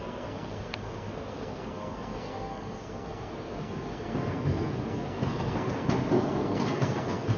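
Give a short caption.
Steady rumbling background noise.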